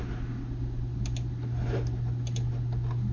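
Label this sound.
computer clicks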